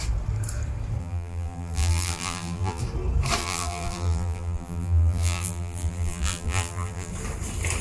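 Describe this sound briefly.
Plastic crinkling and rustling in short irregular bursts as kittens scamper and play on it, over a low steady rumble.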